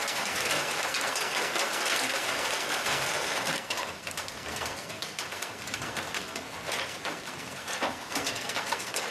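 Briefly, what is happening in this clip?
Rain pattering and dripping off leaves as a shower ends.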